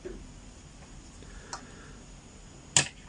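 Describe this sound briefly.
Light clicks and taps of Lego plastic pieces being handled, about ten scattered irregularly, some in quick pairs.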